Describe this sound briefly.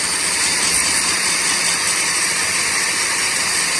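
Narrow belt sander (power file) grinding down mild-steel spot welds on a cast-iron cylinder barrel fin: a steady, even abrasive hiss of belt on metal.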